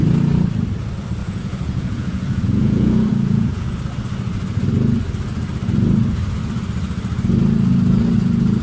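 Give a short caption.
Motorcycle engine, heard from on the moving bike, speeding up and easing off again and again in stop-and-go city traffic, with a steady hiss of road noise and other traffic around it.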